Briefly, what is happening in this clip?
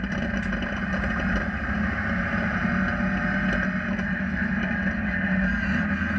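Rally car engine running at speed at fairly steady revs, heard from inside the stripped, roll-caged cabin. Occasional light clicks sound over it.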